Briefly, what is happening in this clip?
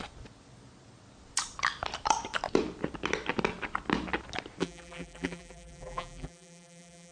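Plastic toothpaste tube handled and squeezed: a few light clicks.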